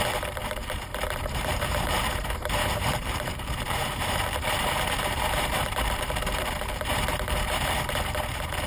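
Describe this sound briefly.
BMW R1200GS boxer-twin engine running steadily under way, its pitch rising briefly a few times as it accelerates. Heavy wind rush and crackling buffeting on the helmet camera's microphone are louder than the engine for much of the time.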